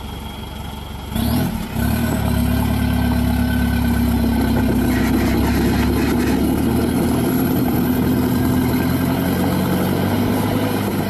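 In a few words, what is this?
jeep engine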